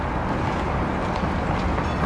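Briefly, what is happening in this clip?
Streetcar rolling along rails with a steady low rumble.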